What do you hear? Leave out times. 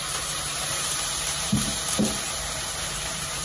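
Chopped onion and tomato paste frying in hot mustard oil in an iron kadhai, giving a steady sizzle.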